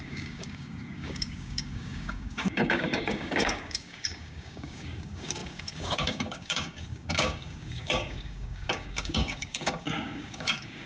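Socket ratchet and hand tools working on bolts under a car's hood: a run of short, irregular metal clicks and knocks.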